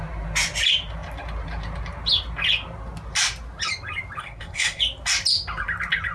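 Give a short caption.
Pet budgerigars warbling and chattering: a busy, uneven stream of short sharp chirps, clicks and squawks.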